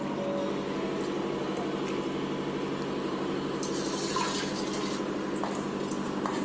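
Soaked basmati rice being crumbled by hand in a steel bowl, with wet squishing and dripping. About halfway through it is tipped and scraped into a pressure cooker, and a sharp knock comes near the end.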